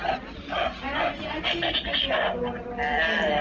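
Battery-powered walking Sven reindeer plush toy playing its recorded reindeer noises as it walks, with a longer, higher held call near the end.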